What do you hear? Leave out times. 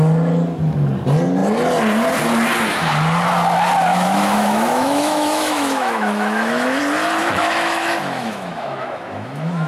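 A Nissan S13 drifting.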